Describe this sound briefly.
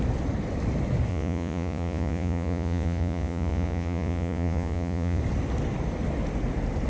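Wind buffeting the microphone: a steady low rush of noise with no distinct events.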